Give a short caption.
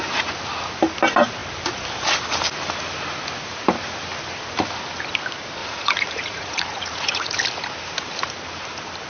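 Fish being handled with a knife and a stainless steel tray: scattered clicks, knocks and scrapes.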